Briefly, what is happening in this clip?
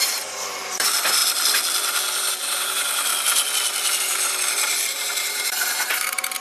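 Electric power tools working wood: a motor's whine whose pitch wobbles as the tool bites, heard in several short cuts.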